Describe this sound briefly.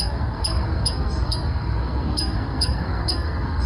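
American red squirrel barking.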